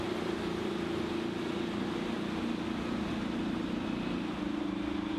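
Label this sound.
boat engine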